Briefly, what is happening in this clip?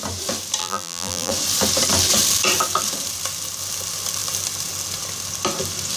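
Chopped onion and garlic sizzling in hot oil in an aluminium pot.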